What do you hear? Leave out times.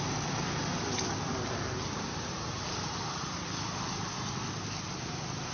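Steady low rumble of a running engine, as from a motor vehicle.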